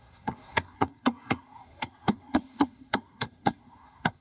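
Rapid hammering on wood, sharp even blows about four a second, starting about half a second in.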